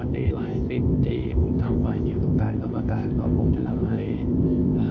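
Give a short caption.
A steady, loud low rumble runs throughout, with a man's voice talking over it in short stretches.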